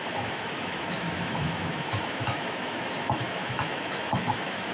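Computer mouse clicks: a handful of short, sharp clicks at irregular intervals over a steady faint hiss.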